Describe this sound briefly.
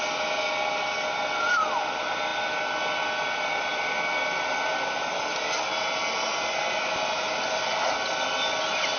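Steady whirring hum of a small electric motor, with a few short clicks.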